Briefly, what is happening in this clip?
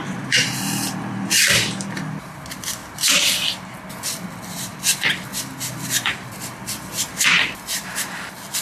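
Chef's knife cutting a red apple into wedges on a cutting board: about a dozen crisp, irregularly spaced cuts, each a short crunch through the fruit and a sharp knock of the blade on the board.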